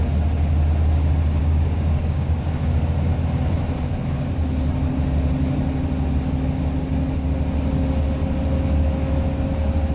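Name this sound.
bus engine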